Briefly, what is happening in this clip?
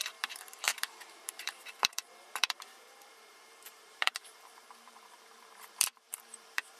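Irregular metallic clicks, clinks and taps of a hand tool and loose metal parts against an antique Goodell-Pratt hand drill as it is taken apart.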